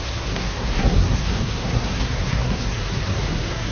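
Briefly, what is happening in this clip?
Steady heavy rain hissing, with low rumbles of distant thunder that swell a few times.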